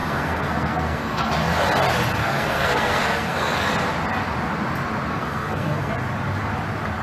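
First-generation B100S Stadtbahn car with 750 V DC traction motors and cam-switch control, running: a steady rumble with a low hum, swelling a little about one and a half to three and a half seconds in.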